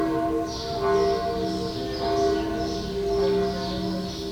Berlin Bürknerstr., backyard window - summer sunday morning
warm and light summer morning. church bells sound changing with the wind.
Berlin, Germany, June 2010